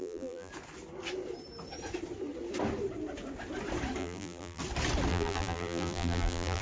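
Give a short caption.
Domestic pigeons cooing, low wavering coos repeating.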